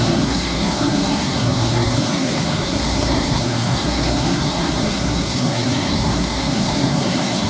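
Steady drone of running machinery: a constant low hum under an even hiss, with no break or change.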